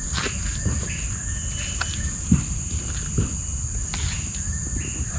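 Outdoor ambience: a steady high-pitched insect drone over a low rumble, with scattered knocks and a few short chirping calls.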